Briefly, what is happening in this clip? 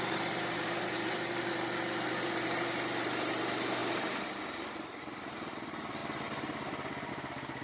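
Portable band sawmill's small gasoline engine running.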